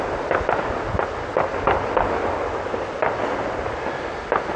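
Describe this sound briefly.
Professional fireworks display.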